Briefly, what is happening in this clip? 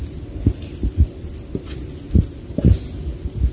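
Wooden spoon scraping thick banana bread batter out of a mixing bowl into a glass loaf pan: irregular dull thumps and soft plops.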